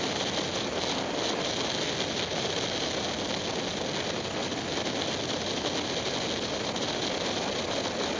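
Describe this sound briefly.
Steady wind rush over a helmet-mounted camera at road speed, mixed with the running of a 2007 Kawasaki Ninja 250's parallel-twin engine at a steady cruise.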